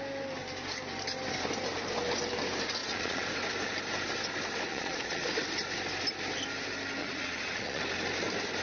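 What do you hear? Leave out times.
Komatsu D31P crawler bulldozer's diesel engine running steadily while working, with rapid clattering and rattling from the machine throughout and the engine note rising a little now and then.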